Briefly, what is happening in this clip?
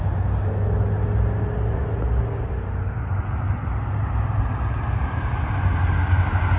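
Road noise inside a moving car.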